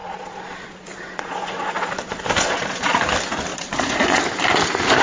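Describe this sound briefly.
A mountain bike rolling down a rocky dirt trail close by: tyres running over rock and dirt, with clatters and knocks from the bike.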